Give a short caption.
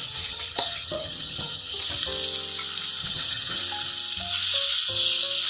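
White fish fillets frying skin-side down in hot olive oil in a nonstick frying pan.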